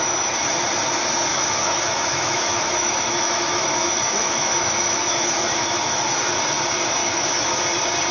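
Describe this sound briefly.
Steady, loud hiss of steam from the LMS Royal Scot class steam locomotive.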